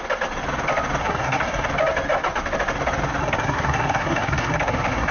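Toyota 4S-FE four-cylinder petrol engine turning over and struggling to run, a fast rattle over a low hum. It is running on only three cylinders, which the owners fear means the engine is finished.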